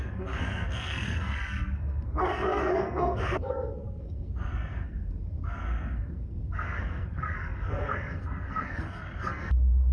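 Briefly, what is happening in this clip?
Crows cawing, about a dozen harsh calls in an uneven series, some close together in pairs.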